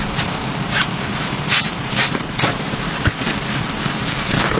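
Rustling and short soft knocks of a dark fabric bag being handled and shifted on a wooden floor, several separate strokes, over a steady hiss.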